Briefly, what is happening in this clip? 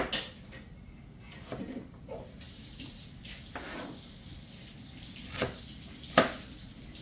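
Kitchen knife chopping raw turnip on a plastic cutting board.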